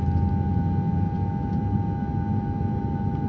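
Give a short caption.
Jet airliner cabin noise during the climb: a steady rumble of engines and airflow with a constant whine on top.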